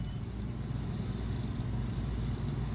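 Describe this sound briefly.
Steady low rumble of slow-moving traffic and the car's own engine and tyres on a wet road, heard from inside the car.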